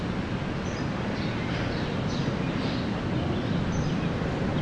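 Outdoor countryside ambience: scattered short, high bird chirps over a steady low background rumble.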